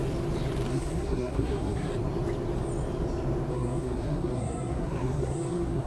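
Steady low mechanical hum with a few fixed tones, like an engine or machine running, with faint short high bird chirps about once a second.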